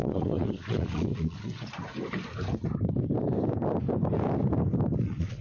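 Wind buffeting the microphone: a loud, uneven rumble that dips and swells.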